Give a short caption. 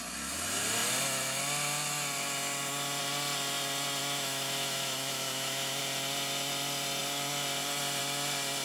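Chainsaw running while its bar shaves and smooths the inside of a log's saddle notch, used as a finishing tool.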